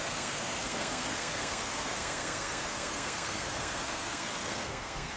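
Tiered waterfall rushing over its cascades into a pool: a steady, even rush of water that turns a little softer and duller about four and a half seconds in.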